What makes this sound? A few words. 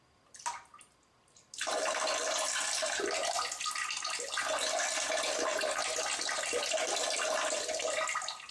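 urination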